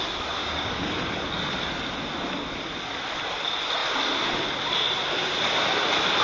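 Sea water washing and lapping inside a rock sea cave, a steady surf-like noise, with a thin steady high whine over it.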